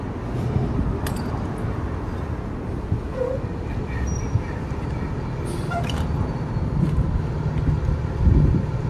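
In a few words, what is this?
street traffic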